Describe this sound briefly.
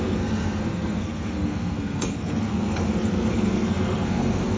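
Commercial tumble dryer running with a steady mechanical hum and rumble.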